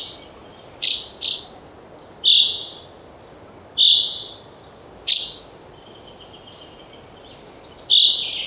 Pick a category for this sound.
Sound effects > Animals